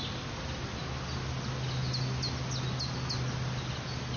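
Woodland ambience: a songbird repeating a short, high, flicking note about three times a second, starting about a second in, over a steady low hum.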